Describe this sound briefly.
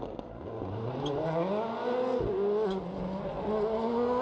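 2017 Ford Fiesta WRC rally car's 1.6-litre turbocharged four-cylinder engine driven hard on a test stage. The engine note climbs repeatedly and drops sharply at each gearshift, with lifts and pickups for the corners.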